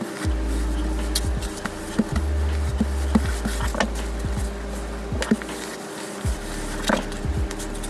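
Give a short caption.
Fabric and small sewing tools being handled on a worktable: scattered sharp clicks and taps.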